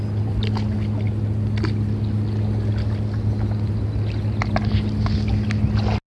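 Light water drips and small laps around a kayak on calm sea, over a steady low hum; the sound cuts off suddenly near the end.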